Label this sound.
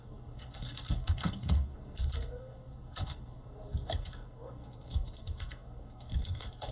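keyboard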